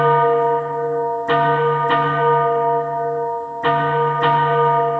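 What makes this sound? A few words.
church bell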